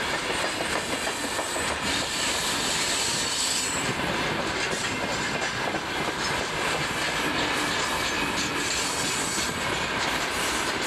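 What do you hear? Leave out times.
Freight train of open-top gondola wagons rolling past close by at about 30 km/h: steady rumble of wheelsets with a dense clickety-clack of wheels over rail joints, and brief high-pitched wheel squeals now and then. The wagons are most likely running empty.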